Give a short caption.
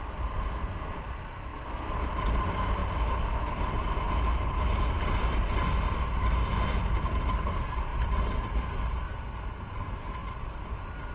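Motorcycle on the move: engine and road noise over a low wind rumble on the microphone.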